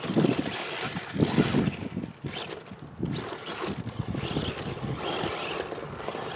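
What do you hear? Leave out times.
Traxxas Slash 4x4 VXL radio-controlled short-course truck running on a dirt track: its brushless electric motor whines, rising and falling with the throttle, over tyres scrabbling on loose dirt and short knocks from the chassis hitting the ground.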